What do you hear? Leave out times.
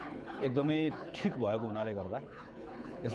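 Only speech: a man talking, with other voices faintly behind.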